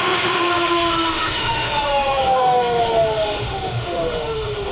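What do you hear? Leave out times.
Small brass gyroscope rotor spinning at very high speed, giving a drill-like whine of several pitches at once.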